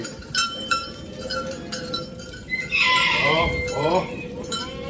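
Goats bleating: one loud call about two and a half seconds in, then shorter quavering bleats. Sharp metallic clinks come through the first half.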